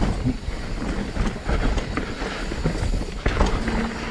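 Mountain bike rolling over rough trail: irregular knocks and rattles from the bike over a steady low rush of tyre and wind noise on a chest-mounted action camera.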